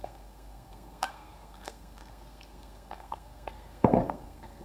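Close-miked mouth sounds of sipping and swallowing tea: scattered small clicks, then one louder short burst about four seconds in.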